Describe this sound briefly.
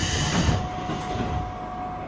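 Interior of a JR East 205 series electric train car (MoHa 205-380).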